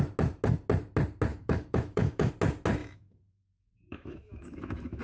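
Hammer striking a metal letter stamp into an aluminium card in a fast, even run of blows, about four a second, stopping about two and a half seconds in.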